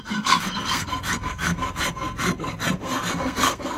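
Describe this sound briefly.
Flat steel file rasping along the edge of a rosewood axe handle in quick, even back-and-forth strokes.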